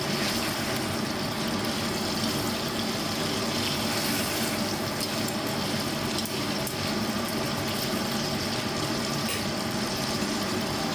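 Chicken thighs sizzling steadily in oil in a stainless steel wok, pan-fried on mild heat until they brown, with a few light clicks of metal tongs against the meat and pan.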